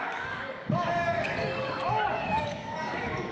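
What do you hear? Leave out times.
A basketball dribbled and bouncing on a hardwood gym floor among overlapping shouts from players and spectators, all echoing in a large gymnasium.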